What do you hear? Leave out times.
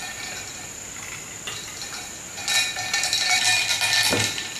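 Glass tumblers of iced drink being handled on a tray.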